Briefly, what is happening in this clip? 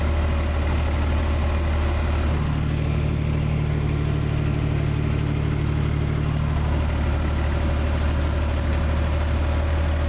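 UTB 445 tractor's diesel engine running steadily while the tractor works a rotary tiller through garden soil, heard from inside the cab. Its note shifts slightly a few times.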